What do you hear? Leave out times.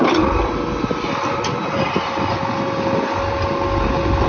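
JCB 3DX backhoe loader's diesel engine running under hydraulic load with a steady whine, as the backhoe works a pile of broken stone.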